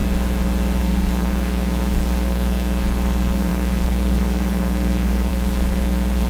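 Steady low electrical hum with an even hiss over it: room tone.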